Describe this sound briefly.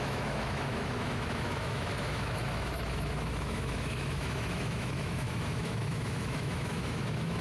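Busy road traffic: motor scooters, cars and light trucks run and pull away past each other over a continuous bed of engine and tyre noise.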